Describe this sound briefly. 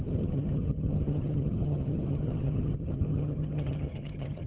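Wind buffeting a helmet-mounted camera's microphone during a fast downhill mountain-bike descent, with the tyres running over dry dirt. The deep rumble dips briefly a few times.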